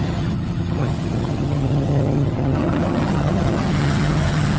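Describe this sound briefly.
Racing jet ski engines on open sea under a rush of wind on the microphone and water spray.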